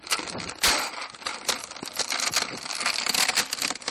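Handling noise close to the microphone: rustling and scraping with many sharp clicks and knocks as the camera and the foam-dart blaster move and rub against the player's gear, with one louder knock about a second in.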